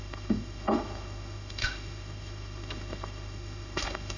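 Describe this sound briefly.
A few sharp knocks of objects being handled and set down.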